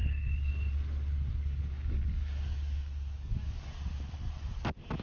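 Wind buffeting the microphone on an open boat at sea, a heavy low rumble over the wash of the water, easing a little past the middle. A single sharp knock comes near the end.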